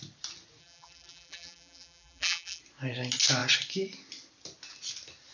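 Light clicks and knocks of a baitcasting reel's plastic and metal parts being handled and set down, the loudest a sharp click about three seconds in. A voice is heard briefly around the middle.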